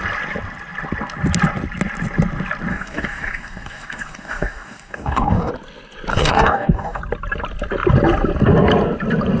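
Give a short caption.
Water gurgling and sloshing, heard underwater, with several sharp knocks.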